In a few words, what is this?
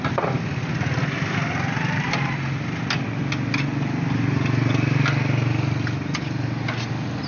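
traffic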